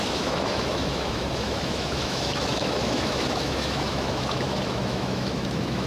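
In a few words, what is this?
waves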